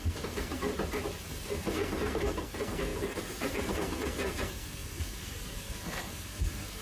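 Metal tongs clattering and scraping in stainless steel food trays, a quick run of clinks that stops about four and a half seconds in, with a single knock near the end. Under it a steady hiss and low hum of the kitchen's frying and extraction.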